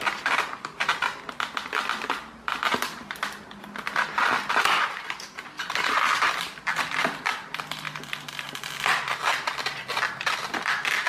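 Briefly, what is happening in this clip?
Hands working the wiring and receiver board of a foam RC flying wing: irregular crinkling, rubbing and small clicks of wires, plastic clips and polystyrene foam being handled.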